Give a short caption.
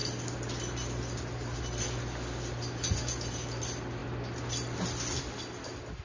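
Small dogs play-fighting: scuffling and irregular clicks of claws on a hard floor.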